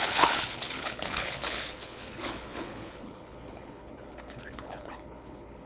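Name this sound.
cardboard box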